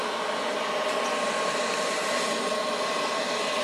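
Blow dryer running steadily as the air blower of a charcoal grill forge: a constant motor whine over a rush of air.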